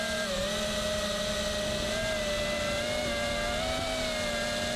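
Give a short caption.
Blade Conspiracy 220 quadcopter's motors and propellers whining, heard from its onboard camera, the pitch wavering up and down with throttle changes.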